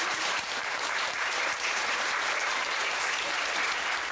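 Congregation applauding: many hands clapping at a steady level.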